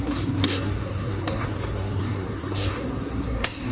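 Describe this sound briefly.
A steel spoon stirring a thick masala in a black kadai.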